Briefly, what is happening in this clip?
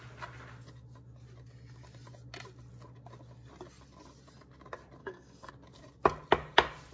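Wooden spoon knocking against the bottom of a stainless steel pot while chunks of canned tuna are chopped apart and stirred into a thick cream sauce.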